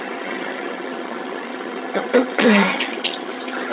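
A woman with a cold makes two quick catches of breath followed by one loud, short burst from the nose and throat whose pitch falls away, over a faint steady background hum.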